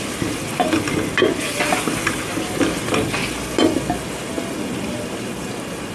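Sliced onions with grated ginger and garlic frying in oil in a pressure cooker, sizzling steadily while being stirred with a spoon that knocks against the pot. Two sharper knocks come about one and three and a half seconds in, after which only the sizzle goes on.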